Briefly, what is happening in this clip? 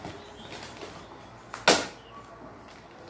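Packing tape and cardboard being ripped off a large cardboard box: a handful of short, sharp tearing rips.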